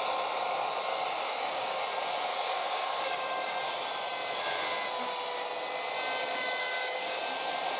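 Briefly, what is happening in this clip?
Handheld router cutting a recess in a wooden bowl through a clear plastic template, guided by a bushing, to take a pewa inlay over a crack.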